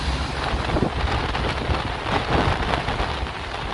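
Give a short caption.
Wind-driven rain spattering on a boat's deck and windows, the rushing noise swelling and easing with the gusts.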